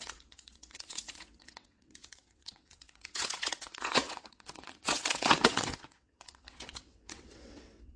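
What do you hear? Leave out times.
Foil wrapper of a Magic: The Gathering collector booster pack crinkling and tearing as it is opened and handled, in uneven fits of crackling.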